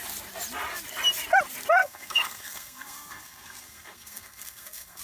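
A dog barking: two loud, sharp barks in quick succession about one and a half seconds in, followed by a softer third bark.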